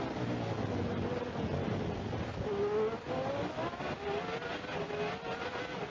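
Williams Renault Formula 1 car's Renault V10 heard from the cockpit at racing speed. The engine note falls as the car slows for a corner, then climbs again in several steps through upshifts as it accelerates away.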